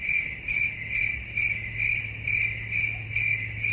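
Cricket chirping, faint and evenly paced at about two chirps a second, over a low steady hum.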